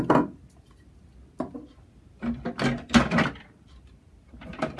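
Plastic model-kit parts being set down and moved about on a wooden tabletop: short knocks and scrapes in four clusters, the longest about halfway through.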